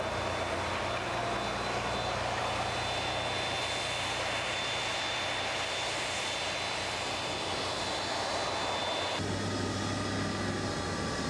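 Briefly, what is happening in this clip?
MD-10 jet engines running with a loud whine.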